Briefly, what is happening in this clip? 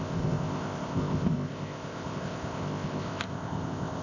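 A large wildebeest herd splashing across a river: a steady, dense, low noise of churning water and massed animals.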